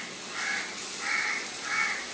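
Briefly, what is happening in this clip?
A crow cawing in three runs of quick, evenly spaced caws. Under it, sliced beans sizzle as they stir-fry in a kadai, and a wooden spatula scrapes now and then.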